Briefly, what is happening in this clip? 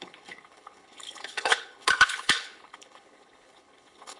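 Silicone spatula scraping and knocking against a plastic blender jar while blended rice is poured into a pot of bamboo-shoot broth.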